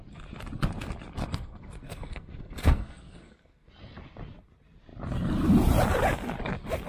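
Tent fabric rustling and being handled as someone shifts about inside a tent, with a sharp knock about two and a half seconds in and a louder, denser stretch of rustling over the last two seconds.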